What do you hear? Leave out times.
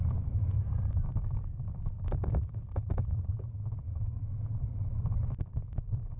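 Steady low rumble of wind on the microphone of a bike-mounted action camera as the bicycle rolls along the towpath.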